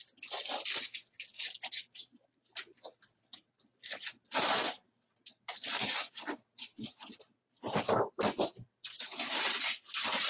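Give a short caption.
Paper rustling and crackling as the pages of a handmade journal are handled and turned, in short, irregular bursts with brief silent gaps.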